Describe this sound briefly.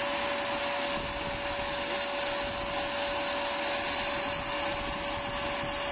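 A 750-watt corded vacuum cleaner running with a steady motor whine at one pitch.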